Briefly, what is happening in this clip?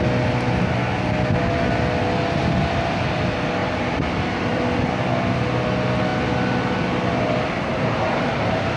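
Distant diesel freight locomotives approaching: a steady low rumble.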